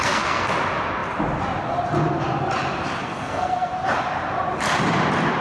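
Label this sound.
hockey puck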